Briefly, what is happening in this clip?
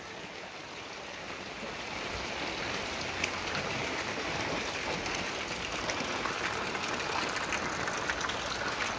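Rain falling on muddy floodwater that covers a lane, a steady hiss of drops pattering on the water's surface.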